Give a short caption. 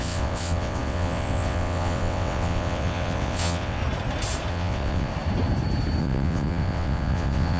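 Diesel freight locomotive rumbling steadily as freight cars pass, with several short hisses of air from the brakes.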